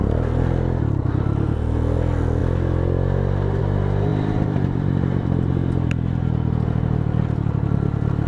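Motorcycle engine running under way, its pitch rising and falling as the throttle changes; one sharp click about six seconds in.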